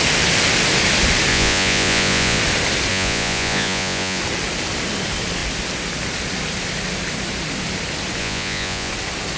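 Steady, even hiss of outdoor background noise that slowly grows quieter, with two faint short chirps about three and eight seconds in.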